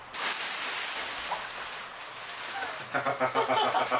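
A steady hiss starts suddenly and fades, then about three seconds in a rapid, chicken-like clucking cackle starts and keeps going.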